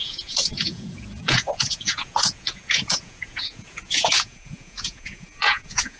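Tarot cards being handled and counted through on a desk: an irregular run of small clicks and snaps as cards are picked up and laid down.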